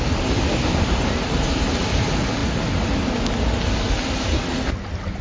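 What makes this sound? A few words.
ambient noise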